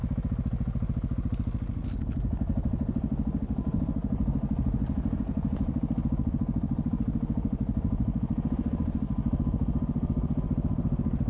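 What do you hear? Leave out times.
Motorcycle engine running steadily at low trail speed on a dirt forest track, with a few light clicks and crackles from twigs and stones under the tyres.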